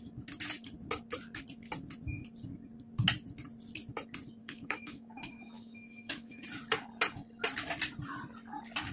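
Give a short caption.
Metal spoon clinking and scraping against a stainless-steel pan in quick, irregular clicks as the cooking liquid is scooped off boiled minced pork.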